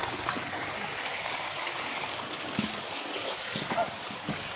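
Water flowing steadily from the spout of a hand pump that is not being worked, splashing onto the ground. The long-dry pump is overflowing by itself because heavy rain has raised the groundwater.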